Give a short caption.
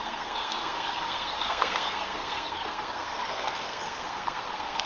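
Shallow stream running steadily over stones, a constant watery hiss.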